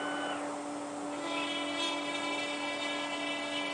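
CNC router spindle running at a steady pitch as a 3 mm end mill cuts pockets into a wooden board, with the hiss of the dust extraction. A higher whine fades out in the first half second, and a higher, many-toned whine joins about one and a half seconds in.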